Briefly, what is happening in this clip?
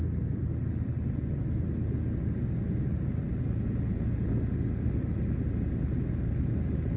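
Steady drone of a light aircraft's engine in flight: a constant low hum with several steady tones and an even rushing noise over it, never changing in level.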